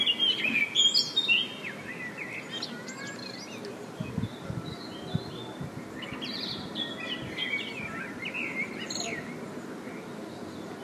inner city Krefeld, Deutschland - mobile ice cream shop
...tried to catch the sound of the – mobile ice cream shop – coming up abruptly everyday in summertime, giving people a homelike feeling...recorded through the open window of a flat, using an iphone.